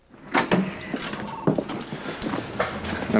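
A short silence, then a few sharp clicks and knocks over rustling as a brown paper takeout bag is carried in and handled. A man starts speaking near the end.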